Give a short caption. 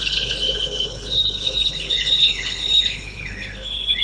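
Birds chirping and calling over one another.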